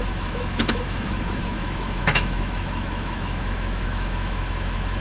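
Jaguar XF 5.0-litre V8 idling steadily, heard from inside the cabin as a low hum. Two light clicks come about a second and two seconds in.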